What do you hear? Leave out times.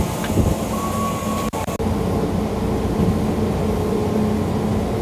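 Steady hum inside an electric commuter train car, its equipment and air conditioning running with a low drone and a steady mid tone.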